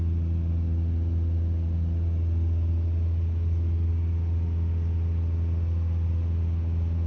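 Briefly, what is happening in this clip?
Cessna 172M's four-cylinder Lycoming O-320 engine and propeller running steadily during the climb after takeoff, heard inside the cabin as a loud, even drone.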